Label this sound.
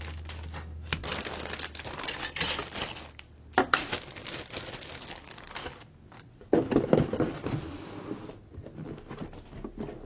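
plastic wrapping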